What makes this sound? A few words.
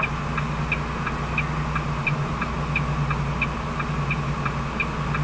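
turn signal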